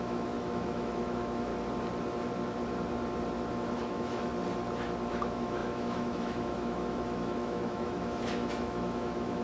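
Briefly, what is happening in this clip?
Steady electrical hum made up of several even tones.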